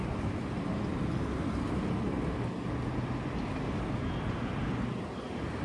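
Steady city street noise, mainly a low traffic rumble.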